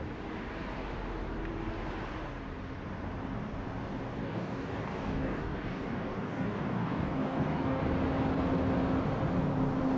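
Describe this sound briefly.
Road traffic noise.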